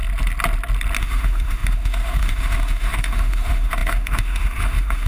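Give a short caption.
Steady wind buffeting the microphone of a camera moving with a mountain bike on a fast descent, over a continuous rattle and ticking of tyres and frame on a gravel track.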